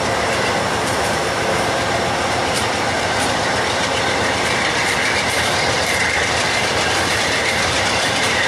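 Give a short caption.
Amtrak passenger cars rolling past close by.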